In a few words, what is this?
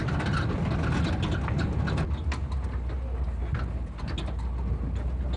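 truck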